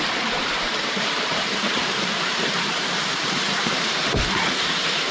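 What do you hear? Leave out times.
Small waterfall with a thin dry-season flow splashing into a rock pool: a steady, even rush of water.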